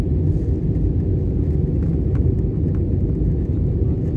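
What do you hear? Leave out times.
Steady low rumble of a jet airliner's cabin noise in flight, engines and airflow heard from a window seat.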